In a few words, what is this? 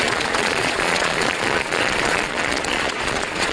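audience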